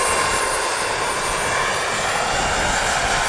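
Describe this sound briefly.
Radio-controlled scale Bell 47G-3B-1 model helicopter in flight: a steady whine of motor and rotors that sweeps up and down in pitch several times as it manoeuvres.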